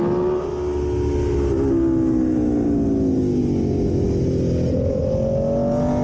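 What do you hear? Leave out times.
Aprilia Tuono V4 1100 motorcycle's V4 engine revving up and backing off over and over.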